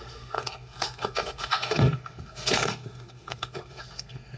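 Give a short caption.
Yu-Gi-Oh! structure deck's cardboard box and card wrapping being opened by hand: irregular rustling, tearing and sharp crinkles of packaging, with a few louder snaps.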